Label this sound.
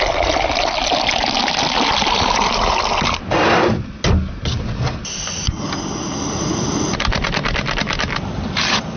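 running water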